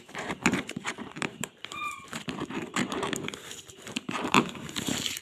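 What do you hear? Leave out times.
Clear plastic wrapping crinkling and a cardboard parcel being handled and opened.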